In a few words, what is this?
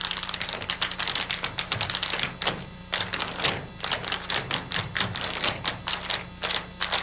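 tap shoes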